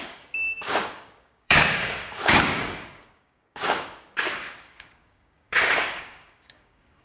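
Semi-automatic competition shotgun (an Akkar) firing a fast string of about eight loud shots, in quick pairs and singles, each with a short echoing tail.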